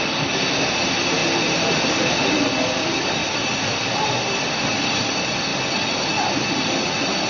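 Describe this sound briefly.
Steady jet-engine whine and rush, the played-back engine sound of the model airport's airliners, with a murmur of visitors' voices underneath.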